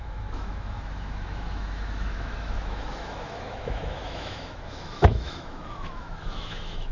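The rear door of a 2012 Audi A4 sedan is shut once with a single sharp thud a little after halfway, over a steady low background rumble.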